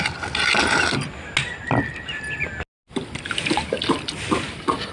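Freshwater snail shells clicking and knocking against one another and against steel pans as they are handled and washed by hand, with a little water splashing.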